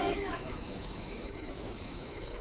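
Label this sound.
cricket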